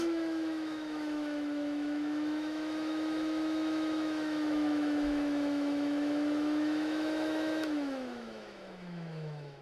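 Lindhaus HF6 canister vacuum's motor running at a steady pitch, a motor that still has some bearing noise by the repairer's ear, with a click just after the start. About seven and a half seconds in it spins down, its pitch falling away as it fades.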